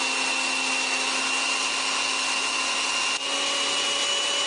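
Electric food chopper motor running at speed, its blades pureeing blocks of white tofu into a smooth paste. A steady high whine rides over the whirring, with a brief dip about three and a half seconds in, after which the whine sits slightly higher.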